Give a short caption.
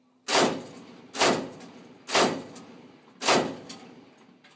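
A tank's coaxial machine gun firing.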